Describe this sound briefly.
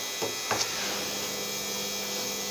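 A wooden spoon stirring grated carrots in a steel pot, knocking lightly against the pot a few times, over a steady low electrical hum.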